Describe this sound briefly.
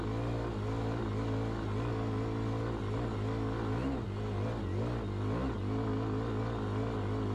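Kawasaki KLX230R dirt bike's air-cooled single-cylinder four-stroke engine running under the rider's throttle, its pitch rising and falling.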